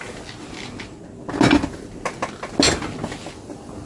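Two heavy metal clunks a little over a second apart as a pair of 25-pound adjustable plate dumbbells are set down, with faint rustling around them.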